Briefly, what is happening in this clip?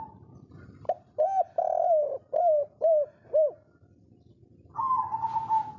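A spotted dove, a 'kuk 3' singer, cooing in three phrases of about six quick coos each.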